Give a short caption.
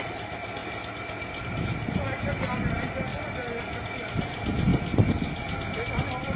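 Motor-driven homemade ladder conveyor running steadily, with a fast, even mechanical clatter.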